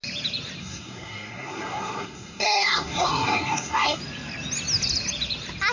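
Cattle lowing: two or three drawn-out moos, the loudest about two and a half seconds in, over open-air background with a faint bird chirp near the end.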